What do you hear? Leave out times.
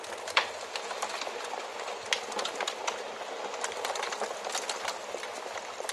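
Fireplace wood fire crackling faintly.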